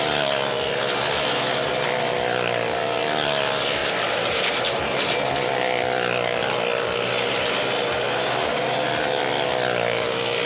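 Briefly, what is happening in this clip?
Motorcycle engine running at steady high revs as it circles the vertical wooden wall of a well-of-death drum, its pitch wavering slightly with each lap.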